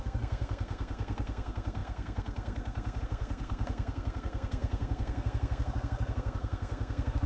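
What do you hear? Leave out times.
Yamaha Serow 250's air-cooled single-cylinder four-stroke engine running at low, steady revs as the trail bike is ridden.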